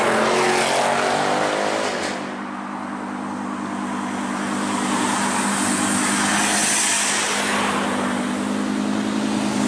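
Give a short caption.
Car engines revving and accelerating one after another, their pitch climbing and falling again and again.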